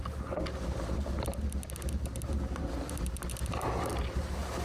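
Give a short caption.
Bicycle riding over a leaf-covered dirt path: a steady low rumble with scattered sharp knocks and rattles as it jolts over bumps.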